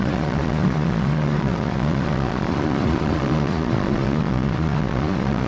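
Steady traffic and vehicle noise with a low, even engine hum underneath.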